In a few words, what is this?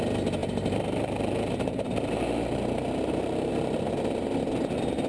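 kart engine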